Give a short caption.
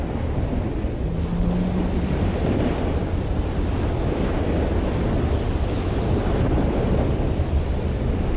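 Breaking ocean waves and rushing surf in the shallows, with wind buffeting the microphone as a low rumble.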